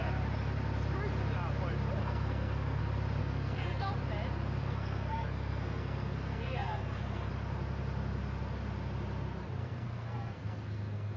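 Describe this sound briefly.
Speedboat engine running steadily at low harbour speed, a constant low drone.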